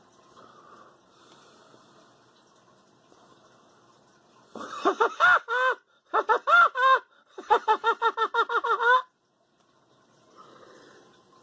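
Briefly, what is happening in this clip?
A high-pitched squealing laugh in three loud runs of quick rising-and-falling notes.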